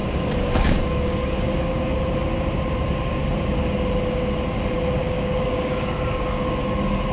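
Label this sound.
machine hum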